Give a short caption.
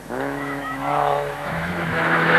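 Rally car engines, Peugeot 205s among them, revving hard through a tight bend one car after another. The revs drop as each car brakes into the corner and climb again as it accelerates away.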